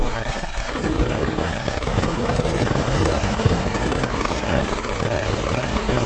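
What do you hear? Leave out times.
FPV racing quadcopter's brushless motors and propellers whining.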